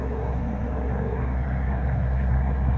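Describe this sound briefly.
A mobile crane's diesel engine running steadily: a constant low hum with a steady higher tone above it.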